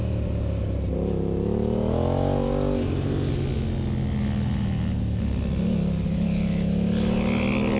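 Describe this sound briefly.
Aprilia RS660's parallel-twin engine under way, its revs climbing and dropping back again and again as the bike accelerates, shifts and slows.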